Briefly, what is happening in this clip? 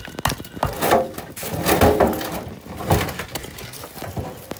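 Stone being chipped and shaped with a mason's hammer.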